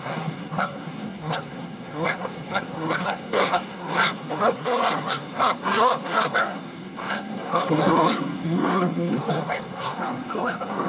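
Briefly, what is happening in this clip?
A flock of Canada geese honking in flight.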